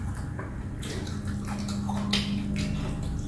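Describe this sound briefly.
Chopsticks and a metal utensil clinking against a glass bowl of noodle soup.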